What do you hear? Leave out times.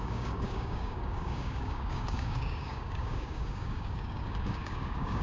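Steady wind rush and rolling rumble of a moving bicycle, picked up by a GoPro held in the rider's teeth on a bite mount, with scattered clicks and creaks.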